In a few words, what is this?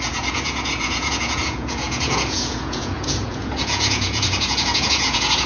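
chalk pastel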